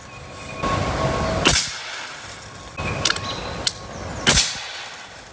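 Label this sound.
air rifle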